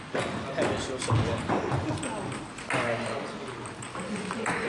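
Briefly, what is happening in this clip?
Table tennis ball clicking off bats and the table in a series of rallies.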